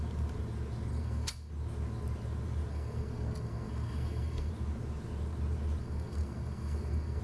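Steady low rumble, like a running engine or machine, with a single sharp knock about one and a half seconds in.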